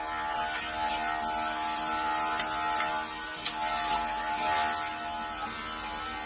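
Cordless handheld nano mist sprayer (UV blue-light disinfectant atomizer) running: the steady electric buzz of its small motor as it sprays alcohol mist.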